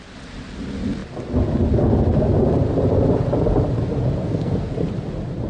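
Thunderstorm: a long rolling rumble of thunder over rain, swelling over the first two seconds, then slowly easing and dying away near the end.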